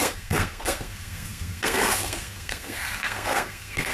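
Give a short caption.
Hairbrush strokes through long hair, close to the microphone.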